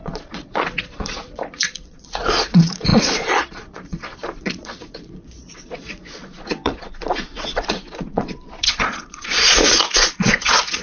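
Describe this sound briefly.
Close-miked eating.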